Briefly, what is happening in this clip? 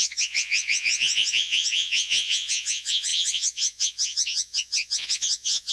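Swiftlets twittering: a dense, unbroken stream of rapid, high-pitched chirps, the kind of swiftlet call recording played to lure swiftlets into a nesting house.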